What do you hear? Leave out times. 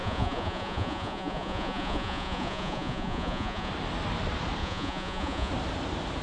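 Steady outdoor street ambience: a continuous rumble of road traffic mixed with wind, with no distinct events.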